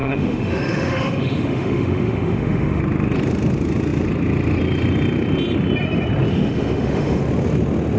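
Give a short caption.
Wind rushing over the microphone and a motorcycle running while riding through road traffic.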